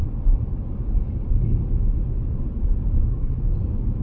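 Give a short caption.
Steady low rumble of tyres and engine from a car cruising at expressway speed, heard from inside the car.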